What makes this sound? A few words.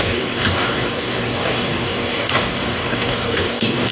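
wristwatch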